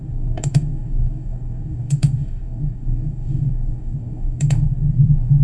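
Three crisp clicks of a computer mouse button, each a quick press-and-release pair, spaced about a second and a half to two and a half seconds apart.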